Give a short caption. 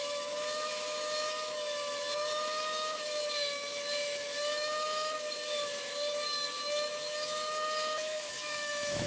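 CNC router spindle running with a steady high-pitched whine while it cuts an MDF board; the pitch wavers slightly as the cutting load changes.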